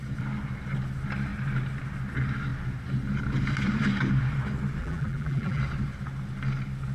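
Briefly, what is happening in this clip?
Ice hockey rink sounds: a steady low hum under skate scraping.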